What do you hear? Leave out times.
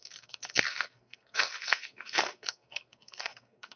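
Wrapper of an Upper Deck SPx hockey card pack being torn open and crinkled by hand.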